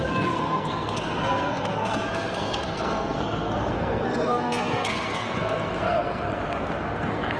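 Live court sound of a basketball game on a hardwood gym floor: the ball bouncing as players dribble, short sharp shoe-and-ball impacts, and players' voices calling out on court.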